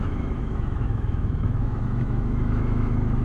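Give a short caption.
Bajaj Dominar 400's single-cylinder engine running steadily as the motorcycle is ridden along.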